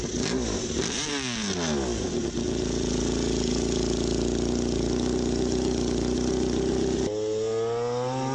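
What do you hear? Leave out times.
Honda race motorcycle idling with a steady engine note.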